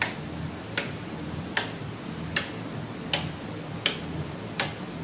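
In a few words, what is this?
relay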